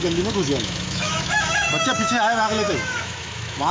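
A rooster crowing once: one long call of about two seconds that starts about half a second in and falls away at the end, over a man's voice at the start.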